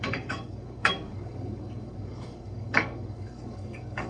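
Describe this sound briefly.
Wooden spoon knocking against a skillet while stirring tomato sauce with meatballs.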